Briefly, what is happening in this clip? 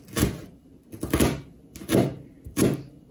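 Kitchen knife chopping celery on a plastic cutting board.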